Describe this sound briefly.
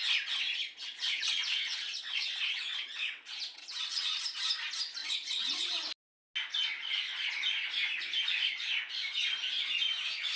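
Battered green chillies frying in hot oil in a small pan: a steady sizzle with fine crackling.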